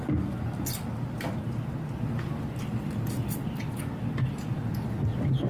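Close-up eating sounds: scattered wet clicks and smacks of chewing and of fingers picking at dried fish, the loudest about half a second in, over a low steady hum.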